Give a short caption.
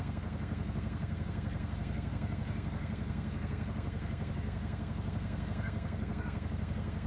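Small tour boat's engine running steadily as the boat moves along: a low, even drone.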